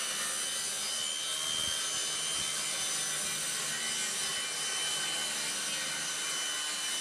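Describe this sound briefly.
Corded circular saw spinning up and cutting steadily along a straight line through a clear plastic sheet.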